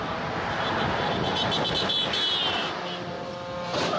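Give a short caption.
A motor vehicle driving past on the road.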